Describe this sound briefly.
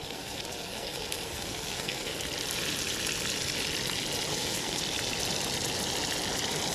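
Salmon pieces sizzling in butter in a stainless-steel frying pan on a propane camp stove.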